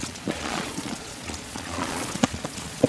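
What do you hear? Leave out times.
Snakehead murrel fish slices being mixed by hand into a wet chilli, garlic and lemon marinade in a large bowl: a steady wet squishing with scattered soft clicks as the pieces knock together.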